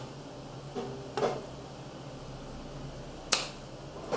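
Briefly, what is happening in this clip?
Cutlery and dishes clinking and knocking against wooden pizza boards and a table: a handful of separate sharp clicks and knocks.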